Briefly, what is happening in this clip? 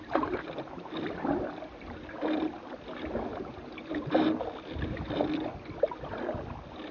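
Water splashing and lapping against a canoe's hull as it moves, with frequent small irregular knocks and taps.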